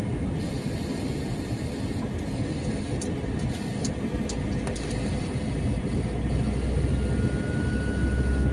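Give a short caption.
Airliner cabin noise: the steady rumble of the jet engines and rushing air, heard from inside the cabin.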